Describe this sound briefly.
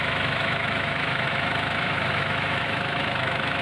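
New Holland 4710 tractor's diesel engine running steadily under load while ploughing, heard close up from the driver's seat.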